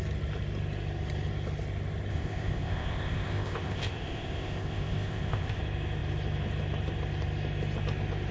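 Engine idling steadily, with a single faint click about four seconds in.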